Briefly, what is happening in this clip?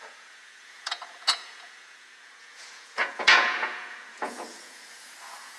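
Light metallic clicks and taps of lug nuts and a hub-centric ring being handled on an aluminium wheel spacer.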